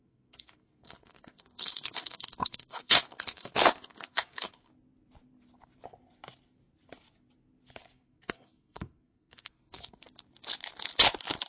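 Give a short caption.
A stack of baseball trading cards handled in the hands.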